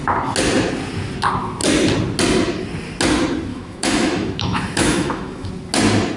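Quick, irregular clacks of wooden chess pieces being set down on the board and chess clock buttons being pressed in a fast blitz game: about a dozen sharp knocks, each with a short ring.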